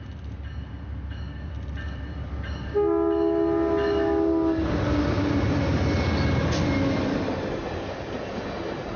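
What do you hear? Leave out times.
Amtrak passenger train led by a GE Genesis diesel locomotive: a short toot of its chime horn.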